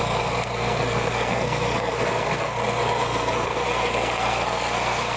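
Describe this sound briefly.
Small single-cylinder gasoline engine of a BCS 853 walk-behind tractor running steadily under load while its front snow blade pushes icy snow, with light clanking from the barbell weights hung on the wheels as the tractor bumps along.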